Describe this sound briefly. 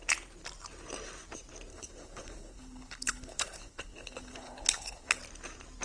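Close-miked mukbang eating sounds: a person biting into and chewing soft steamed paneer momos dipped in chutney, with wet mouth clicks and smacks throughout.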